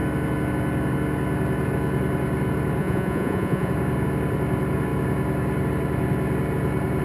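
Steady machine hum, unchanging, with no other sound over it.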